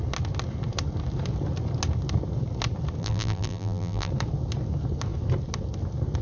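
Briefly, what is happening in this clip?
A fire of dry twigs crackling in an open fireplace, with irregular sharp pops scattered through it.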